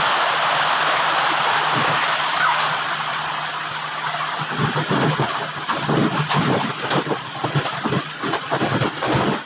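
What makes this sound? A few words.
construction work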